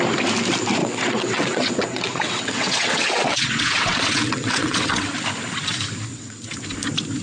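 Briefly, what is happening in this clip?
A hooked bass brought alongside the boat on a baitcasting reel and scooped into a landing net.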